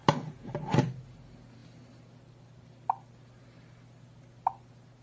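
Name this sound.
alarm panel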